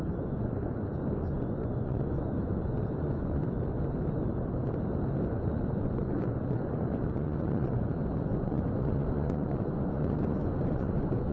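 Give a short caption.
Land Rover Discovery 2 driving along a gravel road, heard as a loud, steady rumble of wind and road noise on a camera microphone mounted outside the vehicle, with a few faint ticks from gravel.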